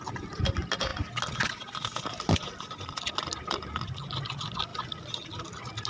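Goat kid chewing and crunching watermelon pieces, a run of irregular wet crunches and clicks, with two sharper crunches about one and a half and two and a half seconds in.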